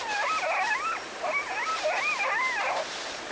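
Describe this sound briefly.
Repeated high-pitched whining calls, one after another with short gaps, each bending up and down in pitch, from an animal at a cheetah kill of a zebra foal.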